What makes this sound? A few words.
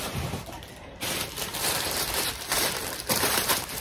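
plastic bag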